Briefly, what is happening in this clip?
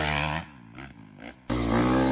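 Dirt bike engine revving up and down as the rider accelerates and rides over the jumps, the pitch climbing and falling again and again.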